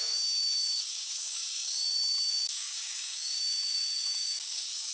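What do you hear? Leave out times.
Circular saw mounted under a table as a makeshift table saw, running and cutting a rebate into pallet wood in several passes. Its high whine dips in pitch again and again as the blade bites.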